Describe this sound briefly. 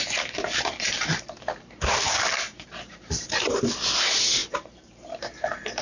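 Packaging being handled as a PC power supply comes out of its box: its clear plastic wrap rustles in several short bursts, with light taps and a knock against the box.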